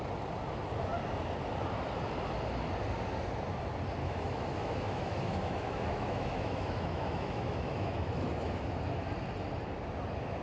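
Steady city street noise of traffic going by, with one short sharp click near the end.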